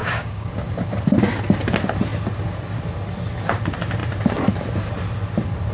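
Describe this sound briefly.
Boxer puppies playing: scattered scuffles, paw taps and small knocks over a steady low hum.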